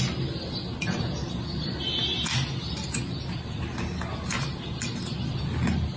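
A knife blade scraping an old gasket off an air compressor's metal valve plate: a few short, sharp scrapes and ticks, the sharpest about two and a half seconds in, over a low steady hum.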